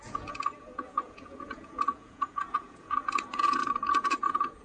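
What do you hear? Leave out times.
Bicycle clicking and rattling as it rolls: a fast, irregular run of small metallic ticks with a ringing tone.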